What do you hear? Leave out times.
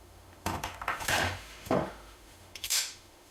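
A series of sharp clicks, clacks and metallic clinks as folding pocket knives are handled, lifted off a stainless-steel kitchen scale and set down.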